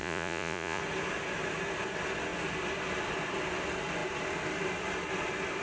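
Hot oil sizzling steadily in a large wok as pieces of tofu deep-fry.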